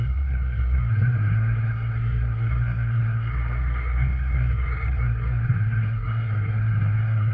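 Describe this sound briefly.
Yamaha YXZ1000R side-by-side's three-cylinder engine running under load through thick mud in four-wheel drive, heard from inside the cab. The engine note shifts up and down.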